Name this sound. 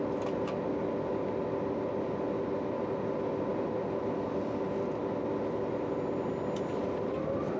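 bus engine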